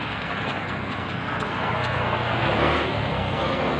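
A motor vehicle's engine running under a steady din of background noise, a little louder in the middle.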